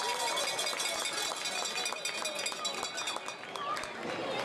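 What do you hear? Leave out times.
Crowd and players cheering and yelling, with many voices rising and falling at once and scattered clapping.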